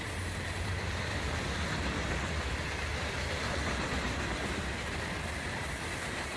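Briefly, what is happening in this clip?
Loaded aggregate hopper cars of a freight train rolling past close by.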